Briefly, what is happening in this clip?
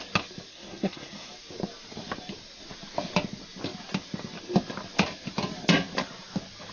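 Festival dough being mixed in a stainless steel bowl, first stirred through dry flour with a wooden spoon over a steady hiss.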